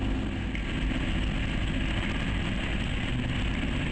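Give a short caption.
Diesel shunting locomotive's engine running with a steady low drone.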